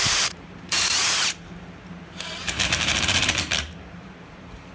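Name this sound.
cordless drill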